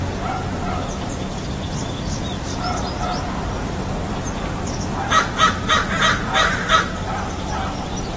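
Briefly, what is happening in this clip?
Birds calling faintly.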